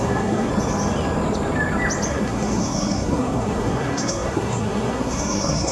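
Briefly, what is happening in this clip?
Background birdsong.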